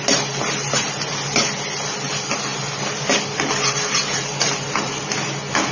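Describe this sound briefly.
Spatula stirring and scraping a thick onion-tomato masala paste in a frying pan, against a steady sizzle from the frying paste.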